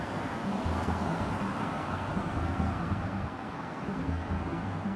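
Road traffic: a steady hiss of passing cars with an uneven low engine rumble.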